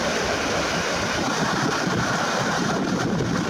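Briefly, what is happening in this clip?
EU07 electric locomotive approaching and passing at the head of a freight train of car-carrier wagons loaded with vans.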